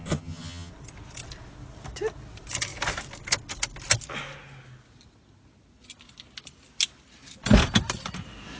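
Keys jangling with small clicks and rattles inside a parked car, then one loud thump about seven seconds in.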